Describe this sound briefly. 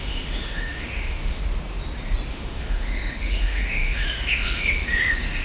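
Many wild birds singing and calling, short chirps overlapping throughout.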